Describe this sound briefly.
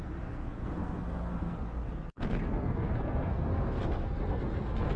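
Wind rushing over an action camera's microphone on a moving road bike, a steady buffeting noise.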